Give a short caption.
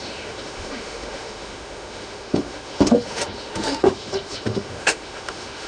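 Knocks and thuds of a heavy porcelain sink being set onto a wooden frame and shifted about.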